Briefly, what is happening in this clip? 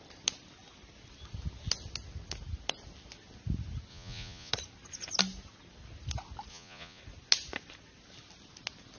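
Small wood campfire crackling with frequent sharp pops, while a small bird chirps a few times.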